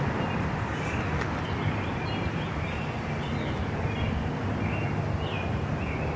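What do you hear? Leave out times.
Outdoor backyard ambience: a steady low background hum with a few faint, short bird chirps scattered through it.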